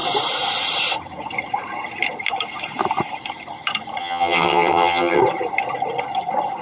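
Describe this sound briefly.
Scuba diver breathing underwater through a regulator, four slow breaths: a short, even hiss on each inhale.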